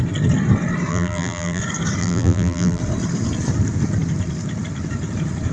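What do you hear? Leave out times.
Boat engine running steadily at low speed, a continuous low rumble.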